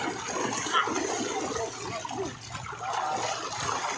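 Water splashing and churning as a crowded mass of fish thrashes at the surface inside a net pulled tight in a fish cage.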